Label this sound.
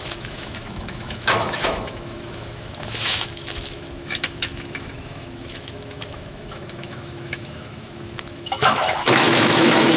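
garden hose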